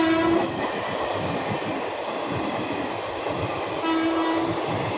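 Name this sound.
freight train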